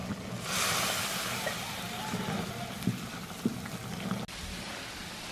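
Chile-marinated beef and pork strips sizzling on a hot comal as they are stirred and browned with a spatula. The sizzle swells loud about a second in, two sharp clicks come through it, and it drops suddenly to a quieter sizzle near the end.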